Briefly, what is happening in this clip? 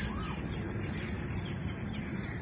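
A steady, high-pitched evening insect chorus, with faint bird chirps and scattered clicks over a low outdoor rumble.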